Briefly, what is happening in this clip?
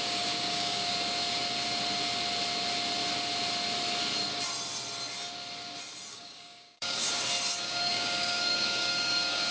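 Table saw running with a steady whine, its blade cutting grooves in a board that is fed across it on a crosscut sled.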